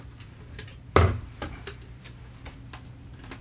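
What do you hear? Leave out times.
Scattered knocks and clunks of cabinet doors and household items being handled and put away in a small kitchen.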